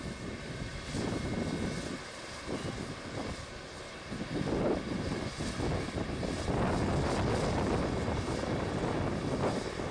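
Police Eurocopter EC135 helicopter running on the ground, its turbines whining steadily and its main rotor turning. The sound swells louder a few times and eases off near the end.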